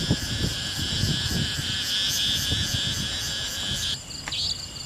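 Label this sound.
insect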